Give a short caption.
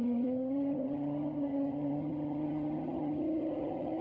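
Lexus drift car's engine heard from inside the stripped, caged cabin, revving hard under acceleration.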